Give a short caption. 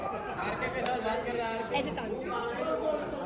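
Several people talking at once: overlapping chatter of voices in a large room.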